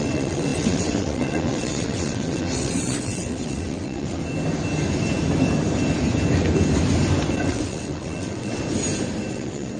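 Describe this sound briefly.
Freight trains passing close by, with CSX diesel locomotives and a string of intermodal and tank cars: a steady, loud rumble and clatter of wheels on the rails.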